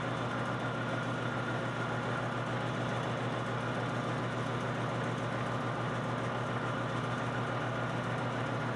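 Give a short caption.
Metal lathe running steadily, with a parting tool fed slowly into the spinning threaded bolt to cut it off; an even machine hum with a few constant tones.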